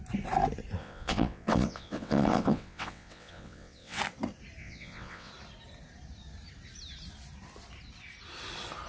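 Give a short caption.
Clicks and knocks of hard plastic being handled on a Worx WG368E cordless chainsaw: a quick string of clicks as the orange bar-oil cap is turned shut.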